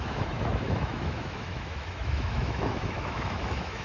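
Vintage tractor engines running as tractors drive slowly past, a steady low rumble.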